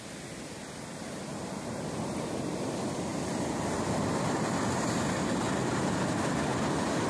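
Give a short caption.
Rough ocean surf breaking and washing up a sandy beach.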